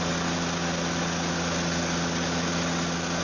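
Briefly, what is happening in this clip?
Seaplane's propeller engines heard inside the cockpit during the landing approach: a steady loud drone over a thin high whine that drifts slightly lower.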